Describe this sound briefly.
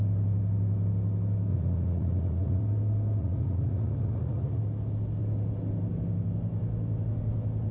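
Mercedes-Benz Citaro C2 Ü Hybrid bus's diesel engine idling while the bus stands, heard from inside the passenger cabin as a steady low hum.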